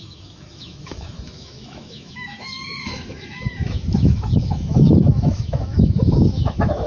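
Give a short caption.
Chickens calling in a farmyard pen.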